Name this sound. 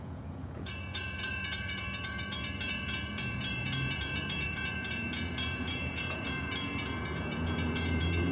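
crossing bell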